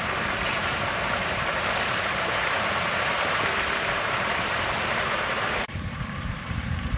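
Small whole brinjals deep-frying in hot groundnut oil, the oil sizzling with a dense, steady hiss. The sizzle stops abruptly about five and a half seconds in, leaving a quieter low rumble.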